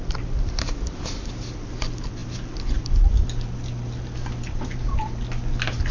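Boston Terrier puppies playing and rolling about: scattered, irregular soft taps and rustles.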